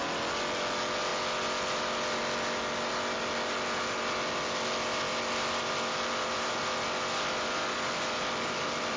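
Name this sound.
boat engine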